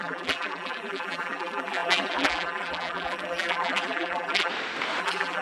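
Ice hockey play on a rink: a steady scraping hiss of skates on ice, broken by several sharp clacks of sticks on the puck.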